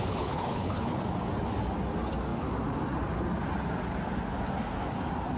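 Steady rumble of vehicle engines and traffic.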